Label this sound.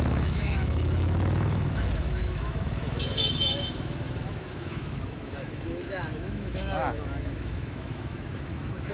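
motorcycle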